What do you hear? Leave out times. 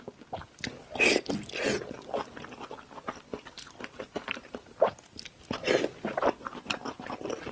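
A person eating braised meat: repeated wet bites, chewing and lip smacks in irregular clusters.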